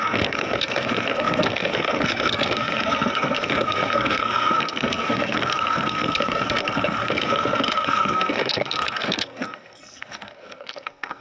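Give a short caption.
Mountain bike riding down rocky dirt singletrack: the tyres crunch and the bike rattles over rocks and loose dirt, with a steady high whine through the faster stretches.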